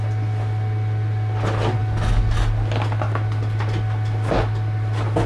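Objects being handled and put down close by: a second or so of rustling, then one sharp knock about three-quarters of the way through and a lighter knock just after.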